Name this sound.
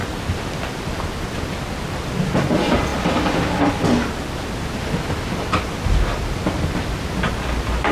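object handling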